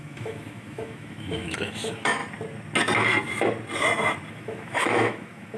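Stainless steel cookware clattering: a run of sharp metal knocks and clinks from a pot, lid and utensils on a gas stove, the loudest about four and a half seconds in.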